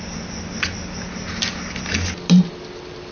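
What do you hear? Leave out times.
Keycaps being pried off an IBM Model F XT buckling-spring keyboard one after another.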